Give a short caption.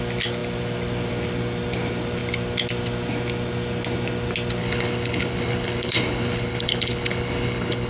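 Small metal parts of a chainsaw oiler clicking and tapping as they are handled and fitted together by hand.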